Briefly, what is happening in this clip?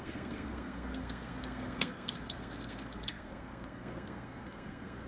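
Scattered light clicks and taps of small plastic and metal parts of a disassembled Logitech G Pro Wireless mouse being handled with tweezers, over a steady low hum.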